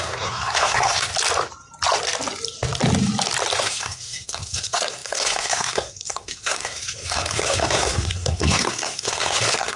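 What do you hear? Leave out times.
Wet sand lumps being squeezed and crumbled by hand in a tub of water: irregular sloshing and splashing as pieces break off and drop back into the water.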